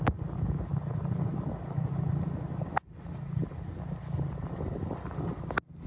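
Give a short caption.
Engine of a slow-moving vehicle running steadily, with wind rumbling on the microphone.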